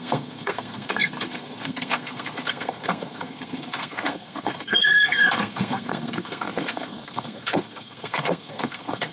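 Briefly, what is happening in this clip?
Clothes being handled and folded by hand.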